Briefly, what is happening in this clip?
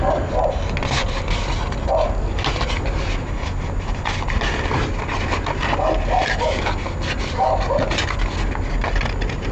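Stiff 240 gsm card being folded and creased by hand along scored lines: faint, irregular crackles, rustles and small taps of the paper.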